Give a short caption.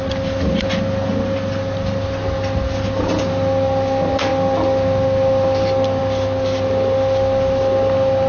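Steady machine hum holding several fixed pitches, with a few short knocks and clicks here and there.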